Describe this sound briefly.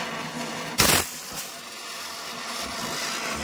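Diwali firecrackers going off.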